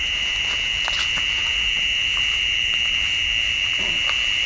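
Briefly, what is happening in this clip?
An insect's steady, unbroken high-pitched trill, like a continuous buzz, with a few faint ticks under it.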